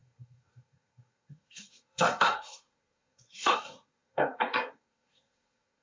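Kitchen knife cutting an apple into chunks on a wooden cutting board: a few soft taps at first, then several sharp cuts and knocks of the blade on the board in small groups, the loudest about two and a half seconds in.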